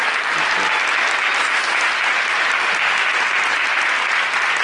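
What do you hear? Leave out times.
A large audience applauding, steady and sustained throughout.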